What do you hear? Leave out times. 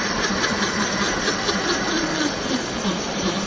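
A 1/10-scale RC crawler's brushed 550 electric motor and geared drivetrain whining, its pitch rising and falling with the throttle, with a light fast ticking.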